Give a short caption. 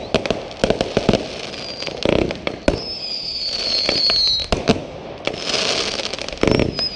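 Aerial fireworks firing shot after shot: a steady run of sharp bangs from launches and bursts. Short whistles falling in pitch come several times, and there are spells of hissing crackle from the bursting stars.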